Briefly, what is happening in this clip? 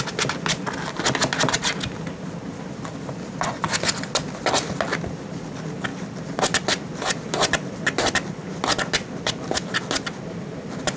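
Maltipoo puppy chewing and scrabbling at a fabric GPS case on carpet: bursts of quick clicking and rustling from teeth, claws and the case, with short pauses between bursts.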